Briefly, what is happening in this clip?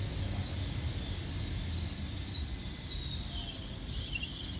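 GWR Hitachi Intercity Express Train rolling through the station with a low rumble.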